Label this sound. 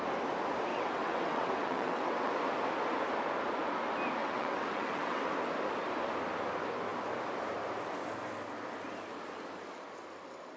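freight train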